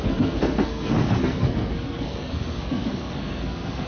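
Tokyo Metro Marunouchi Line subway train running, heard inside the carriage: a steady low rumble of wheels on rail with a faint steady hum, and a few louder clacks of the wheels between about half a second and one and a half seconds in.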